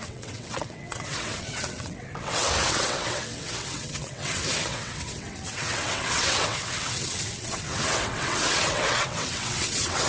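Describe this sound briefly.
Hands crushing and kneading wet, gritty sand-and-dirt paste in a plastic tub.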